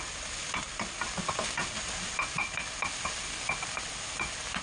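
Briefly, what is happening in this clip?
Garlic and diced onion sizzling in hot oil in a wok.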